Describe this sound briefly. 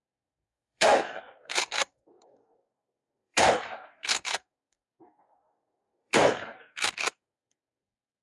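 Mossberg Maverick pump-action 12-gauge shotgun firing Aguila short shells.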